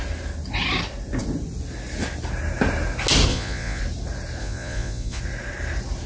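Scattered knocks and clicks, with one sharp knock a little past halfway that is the loudest sound, and a brief pitched sound right at the start.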